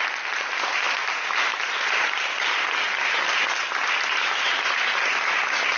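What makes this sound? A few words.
applause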